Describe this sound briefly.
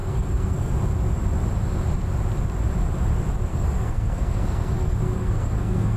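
Outboard motor running steadily: a loud, unbroken low drone.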